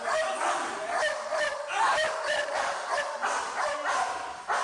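Trained police dog barking rapidly and repeatedly, about three barks a second, with the barks ringing in the room.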